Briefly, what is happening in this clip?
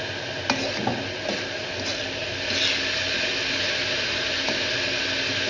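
Chopped cauliflower sizzling as it fries in oil in a steel wok.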